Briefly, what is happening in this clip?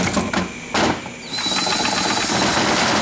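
Cordless drill spinning a frayed steel cable inside the carbon-clogged EGR ports of an intake manifold, scouring them clean.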